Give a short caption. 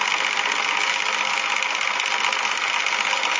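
Antique water-cooled Stirling hot-air engine, heated by a butane flame, running steadily with a fast, even mechanical clatter.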